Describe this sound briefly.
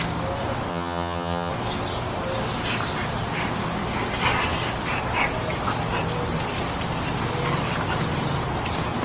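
Two pit bull mix dogs play-wrestling on concrete: irregular scuffling, short clicks and snorts of breath as they grapple, with a few faint brief whimpers, over a steady low hum.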